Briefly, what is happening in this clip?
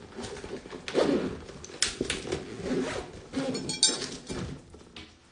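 Close handling noise: small hard objects clinking and knocking against a hard surface, with rustling between, as things are moved around right beside the phone's microphone.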